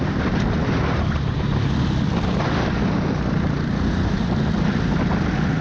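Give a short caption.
A racing go-kart's engine drones steadily at speed, heard from on board, with air rushing over the camera microphone.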